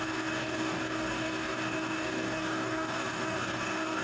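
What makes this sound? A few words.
shop vacuum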